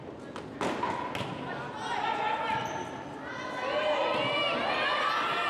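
Volleyball struck hard about half a second in, with a second smack half a second later, the hits echoing in a gymnasium. Then players and spectators call and shout over the rally, growing louder toward the end.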